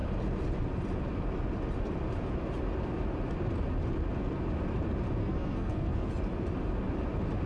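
Car driving through deep, rutted snowpack: a loud, steady rumble of tyres and underbody pushing through the snow, with a few light clicks scattered through it.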